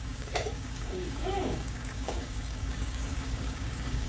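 Chopped onions and green bell peppers sizzling steadily as they sauté in a stainless steel pan, with two sharp clicks, about half a second and two seconds in.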